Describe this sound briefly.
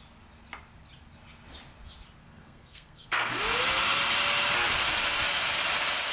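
A few faint clicks.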